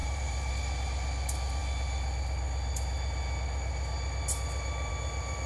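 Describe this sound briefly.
Diesel-electric locomotive NYSW 3618 running light and pulling away.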